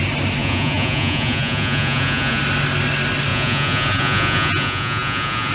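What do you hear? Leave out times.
Aluminium corner-key cutting machine running, its saw motors making a steady loud whine.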